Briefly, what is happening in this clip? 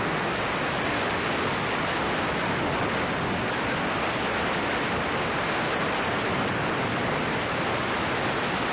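Steady rush of wind buffeting an outside-mounted camera's microphone on a moving car, with no clear engine note.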